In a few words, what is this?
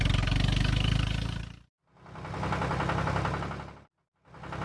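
tractor engine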